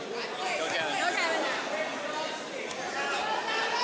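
Crowd chatter: many people talking at once in a large, echoing gym hall.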